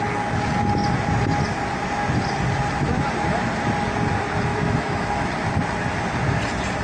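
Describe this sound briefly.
Swing bridge's drive machinery running as the road deck swings closed, a steady sound with a constant high tone, broken by a few short clicks and knocks.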